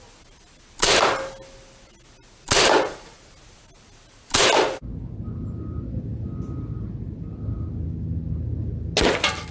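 Three sharp cracks from an Evanix Max Air .30-calibre PCP air rifle firing, a second and a half to two seconds apart, each dying away quickly. Then comes low steady background noise, and near the end a sharp crack with a short clatter after it as a pellet strikes a block of ice.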